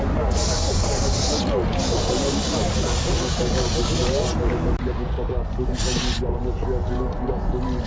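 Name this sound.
spray can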